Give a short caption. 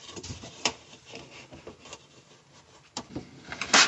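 Handling of under-sink plastic drain fittings: a few faint light clicks.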